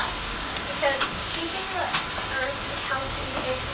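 A girl's voice reading aloud, faint and hard to make out under noise from the camcorder, with a few light ticks.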